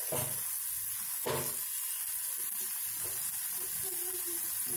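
Two sharp knocks about a second apart, the second louder: a plastic spatula striking the rim of an aluminium kadai while stirring chopped capsicum and tomato. A steady faint hiss runs underneath.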